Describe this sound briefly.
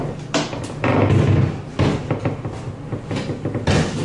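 Knocks, scrapes and rattles of an electric cooktop's sheet-metal housing being lifted out of its countertop cutout and turned over.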